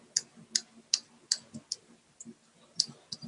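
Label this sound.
computer mouse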